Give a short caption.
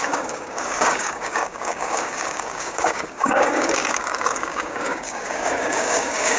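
Gloved hands digging and pulling through wet, sticky clay mud: irregular squelches, crackles and scrapes, with a few sharper knocks.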